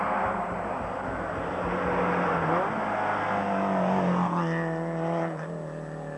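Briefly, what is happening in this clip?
Rally car engine, a Peugeot 205, revving hard as it drives past at speed, its pitch climbing and dropping with each gear change.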